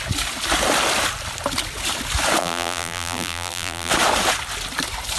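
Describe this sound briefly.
Water being bailed out of a shallow muddy pool with a plastic basin.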